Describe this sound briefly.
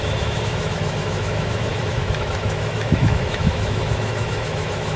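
A steady low machine hum, even throughout.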